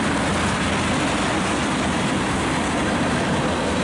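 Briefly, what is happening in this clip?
Freight train of tank cars and a covered hopper rolling past close by: a loud, steady rumble and clatter of steel wheels on the rails.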